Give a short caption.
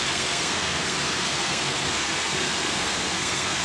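Steady, even roar of a garment factory floor: air-handling and machinery noise filling the large hall, with a faint low hum underneath.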